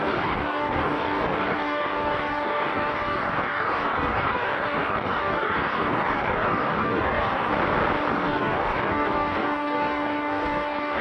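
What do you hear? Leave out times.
Loud rushing wind noise on the onboard camera of a HobbyZone SuperCub RC plane in flight, with the hum of its brushless electric motor and propeller underneath.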